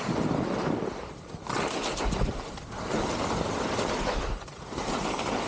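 Touring skis scraping and hissing through snow on a fast descent, swelling and easing with the turns, with wind buffeting the microphone.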